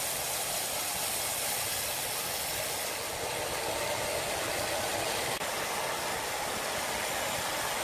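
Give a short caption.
Large horizontal band sawmill running and sawing lengthwise through a big hardwood log: a steady hissing rasp of the blade in the wood over the hum of the machine.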